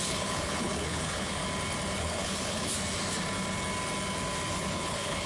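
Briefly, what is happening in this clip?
Rotary pulp-molding egg tray forming machine running.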